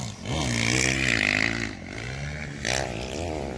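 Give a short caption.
Dirt bike engines revving, their pitch rising and falling as the riders ride the motocross track.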